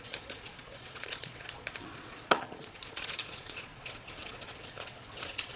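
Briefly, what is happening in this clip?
Clear plastic bag crinkling and rustling as it is handled and opened.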